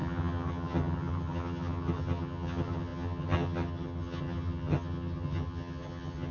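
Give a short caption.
Wind rumbling on an action camera's microphone while cycling, over road and traffic noise.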